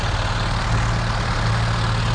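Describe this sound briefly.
Cessna 172B's six-cylinder Continental O-300 piston engine and propeller running at low power, heard from inside the cabin on the ground before takeoff.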